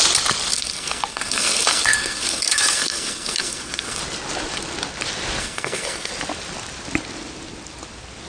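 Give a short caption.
Irregular rustling and scraping broken by many sharp clicks and short knocks: rough agate stones and soil being handled and knocked together in gloved hands.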